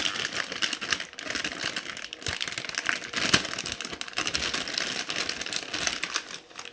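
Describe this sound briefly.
Crinkling and crackling of a plastic fruit bag being handled and torn open at its top strip.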